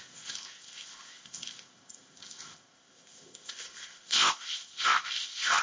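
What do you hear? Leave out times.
Dry soap being crushed in the hands.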